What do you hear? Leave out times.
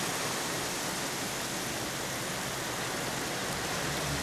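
Heavy rain pouring onto a flooded street while cars drive through the standing water, their tyres throwing up spray.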